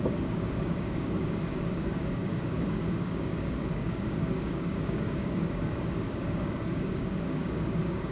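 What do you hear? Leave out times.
Steady low mechanical hum with hiss, unchanging throughout.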